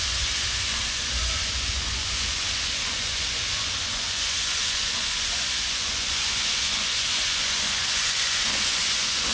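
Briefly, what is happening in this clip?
Steam locomotive letting off steam.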